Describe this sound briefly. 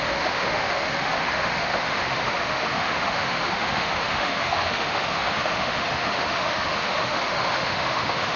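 Steady splashing hiss of many arching fountain jets falling into the water of a basin.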